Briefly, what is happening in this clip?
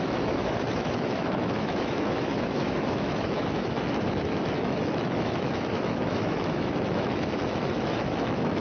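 Steady, loud wind rush over the microphone while riding a Honda Click 125 scooter, with the scooter's engine and road noise blended underneath. It stays unchanged throughout.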